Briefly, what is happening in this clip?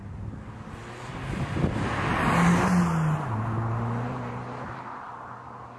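A Mitsubishi Colt CZT hatchback with a turbocharged 1.5-litre four-cylinder driving past.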